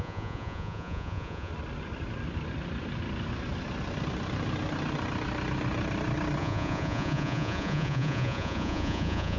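A road vehicle's engine running steadily, growing louder from about halfway, while the passed train's noise dies away at the start.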